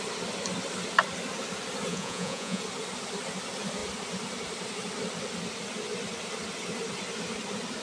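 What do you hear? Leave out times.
Honeybee swarm buzzing in a steady hum as thousands of bees, just dumped from a bucket at an empty hive, crawl and fly into it.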